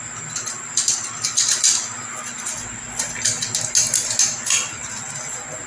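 Plastic clicks and light rattles from a selfie-stick tripod being handled, its phone clamp and body worked by hand, in two short runs of quick clicks.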